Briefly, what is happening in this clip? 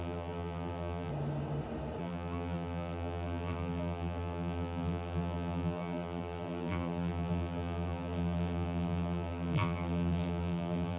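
Food sizzling steadily in a hot frying pan.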